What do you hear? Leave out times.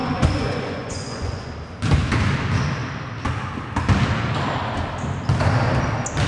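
Basketballs bouncing on a hardwood gym floor as players dribble and run a layup drill, the bounces echoing in the large gym.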